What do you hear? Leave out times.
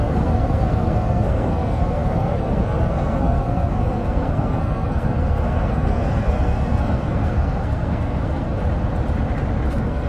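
British Rail 'Peak' diesel-electric locomotive running its engine as it moves away along the track, slowly growing quieter.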